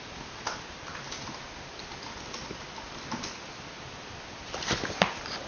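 German shorthaired pointer playing with a tennis ball right at the camera: scattered soft clicks and taps, with a quick cluster of them about four and a half seconds in.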